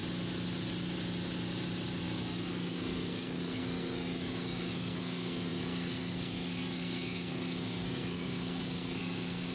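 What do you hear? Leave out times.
Hydraulic clam dredge machinery running steadily: an even machine hum with several steady tones under a constant hiss, while the mesh conveyor carries clams and shell up from the bottom.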